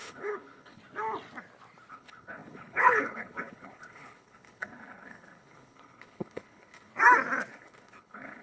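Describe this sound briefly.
A beagle and a larger dog growling in play as they tug a rope toy between them, with several short, loud barks scattered through.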